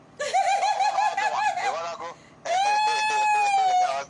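A woman's high-pitched wordless vocalising, rapidly fluttering for about two seconds, then one long drawn-out note that sinks slightly at the end.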